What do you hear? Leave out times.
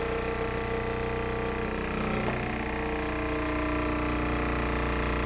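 Small brushed DC motor running steadily, spinning a magnet disc over a copper coil: a continuous mechanical whine with several steady tones.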